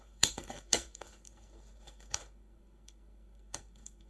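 Small knife cutting through the tape on a small cardboard box, giving sharp clicks and snaps: three quick ones in the first second, then single ones later on.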